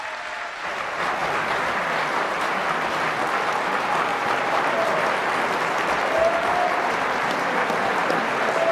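Audience applauding after a speech, swelling about half a second in and then holding steady.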